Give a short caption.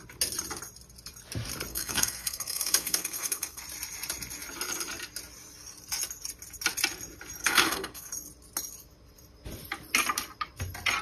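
A feather cat toy is flicked and dragged over a rug, giving faint rustling and light clicking in short, irregular bursts.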